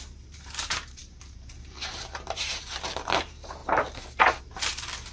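Pages of a large picture book being flipped and turned by hand: a run of short papery rustles and flaps, a few louder ones near the middle.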